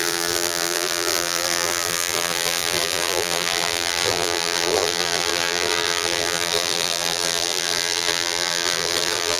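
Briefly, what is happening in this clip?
Light helicopter lifting off from the pad and flying away: a loud, steady rush of rotor and engine noise.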